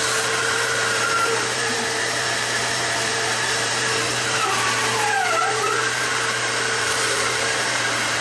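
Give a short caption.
Bandsaw running and slowly cutting through a thick, curved laminated wooden boat stem. A steady motor hum sits under a higher whine from the blade in the cut.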